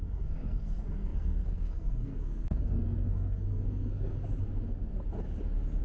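Steady low rumble of a city bus in motion, heard from inside the passenger cabin.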